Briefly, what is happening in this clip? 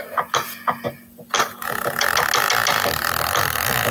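Pen scratching on paper as a black border line is inked.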